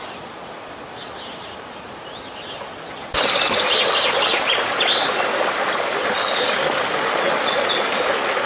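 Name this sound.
water and birds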